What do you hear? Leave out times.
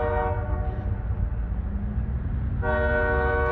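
Diesel locomotive air horn sounding two long blasts.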